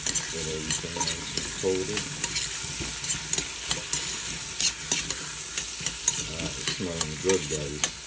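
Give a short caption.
Cut potatoes sizzling as they fry in hot oil and curry paste in a stainless steel pot.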